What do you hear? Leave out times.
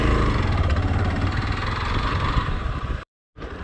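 Hero XPulse 200's single-cylinder engine running as the motorcycle rides over a rough, rutted dirt track, with a rumbling, buffeting background.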